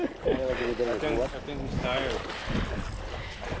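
Voices talking over a low steady rumble of wind on the microphone.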